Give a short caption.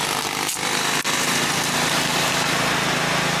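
Steady mechanical drone with a low hum, slowly growing quieter.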